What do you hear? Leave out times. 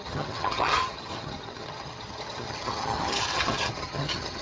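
Pillar drill press running and drilling holes through aluminium ladder profiles: a steady motor hum under frequent metallic clinks and clatter as the aluminium pieces are positioned and drilled.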